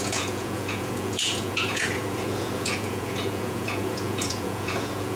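A few light eggshell clicks and taps as an egg is cracked and its yolk separated by hand. The sharpest click comes about a second in, with two softer ones right after and faint ticks later.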